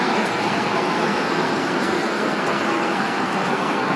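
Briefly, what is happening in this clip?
Steady city street traffic: cars and buses passing on a busy road, picked up by a phone's built-in microphone.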